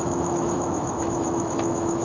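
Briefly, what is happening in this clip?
Night insects trilling.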